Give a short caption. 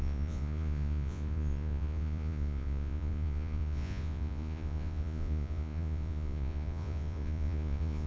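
Engine and road noise of a car heard from inside its cabin: a steady low rumble with a faint whine.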